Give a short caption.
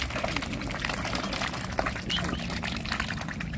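Close water splashing and dribbling as mute swan cygnets dabble and feed with their bills at the surface, a busy run of small splashes and slurps.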